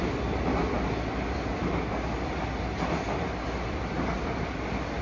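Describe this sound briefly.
Steady in-car running noise of a Yokohama Municipal Subway 3000R (Mitsubishi IGBT-VVVF) train travelling through a tunnel between stations: an even rumble of wheels on rail and traction gear.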